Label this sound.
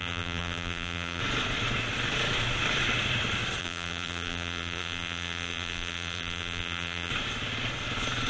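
motorcycle engine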